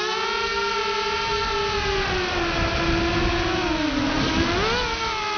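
Small FPV quadcopter's electric motors and propellers whining, heard through its onboard camera. The pitch holds high, sags about three and a half seconds in, then swings back up.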